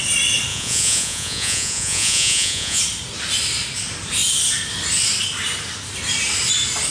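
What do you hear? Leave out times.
Pig barn ambience: a dense, continuous chorus of high chirps and squeaks over a low steady hum.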